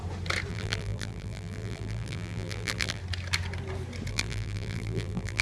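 Irregular light clicks and taps from markers and coloured pencils working on paper as several hands colour a drawing, over a steady low hum.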